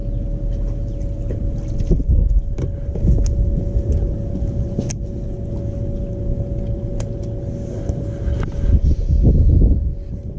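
Wind rumbling on the microphone, unevenly, with a steady hum underneath and a few sharp clicks. The rumble cuts out abruptly about a second before the end.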